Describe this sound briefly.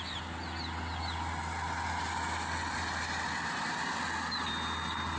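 Suburban background noise.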